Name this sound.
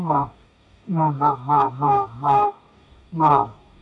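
goose call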